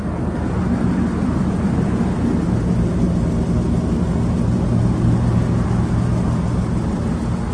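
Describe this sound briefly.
Subaru Impreza WRX STi (GC8) turbocharged flat-four idling steadily, heard at the exhaust tailpipe.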